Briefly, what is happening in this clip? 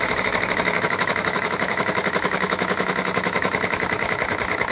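Hecton M53 model steam engine, made by Hobran Engineering around 1925, running steadily at speed with a rapid, even beat.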